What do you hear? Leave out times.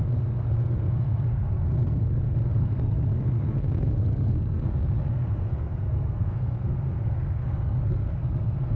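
A loud, steady low rumble with no distinct events.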